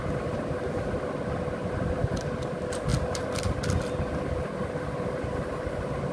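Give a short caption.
Plastic 6x6 Rubik's cube being turned by hand.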